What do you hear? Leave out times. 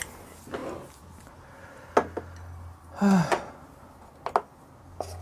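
Wooden spoon scraping and knocking against a nonstick frying pan as food is stirred and scooped.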